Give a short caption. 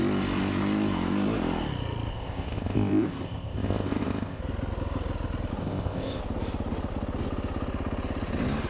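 2018 Yamaha YZ450F's single-cylinder four-stroke engine running under a trail ride, its pitch rising and falling with the throttle.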